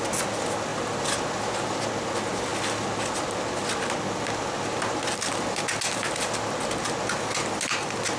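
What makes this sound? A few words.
sandpaper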